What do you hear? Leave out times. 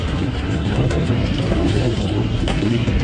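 Wind buffeting the microphone of a camera on a moving bicycle, a steady rumbling rush mixed with tyre noise on the road, with light ticks every so often.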